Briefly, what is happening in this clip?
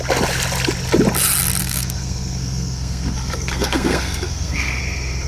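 A small hooked carp, about 3 to 4 pounds, thrashing and splashing at the surface close to the bank in irregular bursts.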